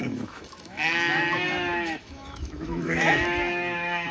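Two long bleats from a mixed flock of sheep and goats, the first about a second in and the second starting just before the three-second mark.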